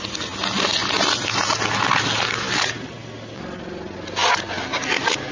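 Apples crushed under a car tyre, cracking and crunching in a dense run for about three seconds, then a few single sharp cracks near the end.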